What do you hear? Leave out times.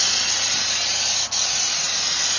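Aerosol spray can hissing steadily as a coating is sprayed on in passes.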